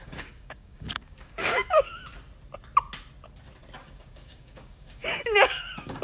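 A person's voice in short exclamations, ending in a shouted 'No!' near the end, with a couple of sharp clicks in between.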